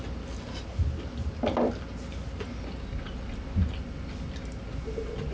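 A person chewing food at the table, with short soft knocks and one brief louder sound just under two seconds in.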